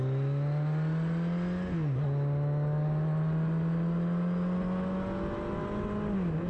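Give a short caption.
Kawasaki Z1R Turbo's turbocharged inline-four running through a home-made stainless steel exhaust under way.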